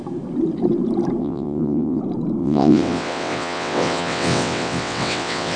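Muffled low underwater rumble for about three seconds, then a sudden switch to the steady rush of river water flowing.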